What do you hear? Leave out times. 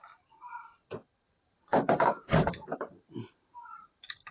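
Clicks, knocks and clatter of small plastic and metal parts as a Philips hand mixer's gear housing is taken apart by hand, a metal bracket lifted off and gears pulled out. Irregular handling sounds.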